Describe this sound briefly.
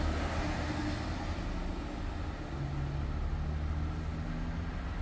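Car driving at highway speed.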